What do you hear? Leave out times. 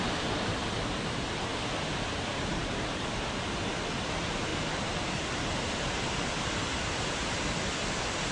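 Tall waterfall pouring down a steep rock face: a steady, even rush of falling water.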